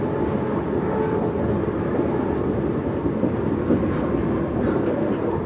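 Steady running noise inside a moving passenger train carriage: an even low rumble of wheels on the rails, with a few faint clicks.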